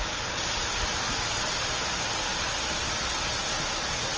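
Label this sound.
frying food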